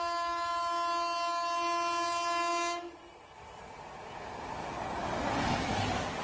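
WAP-7 electric locomotive's horn sounding one long steady blast that cuts off about three seconds in. Then the rushing noise of the express passenger train passing at speed builds, loudest as the locomotive goes by near the end.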